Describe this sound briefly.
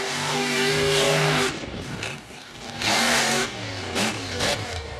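Monster truck engine revving hard, its pitch rising and falling in repeated surges.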